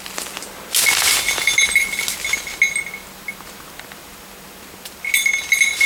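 Metal bell on a hunting dog, a Drahthaar, jingling in two spells: the first starts suddenly about a second in and lasts about two seconds, the second starts near the end.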